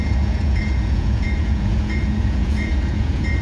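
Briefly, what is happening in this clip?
Freight train rolling past, a steady rumble of wheels on rails.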